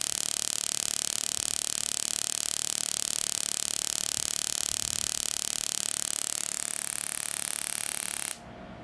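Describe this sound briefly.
Homemade mini spark-gap Tesla coil, powered by a mosquito-swatter's 3 V to 6000 V module, running with a steady high-pitched buzzing hiss from its spark gap and arcs.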